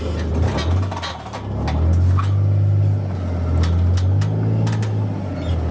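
Side-by-side utility vehicle's engine running at low speed, its pitch stepping up about a second in and again at two seconds, easing back near the end, with scattered light clicks and rattles.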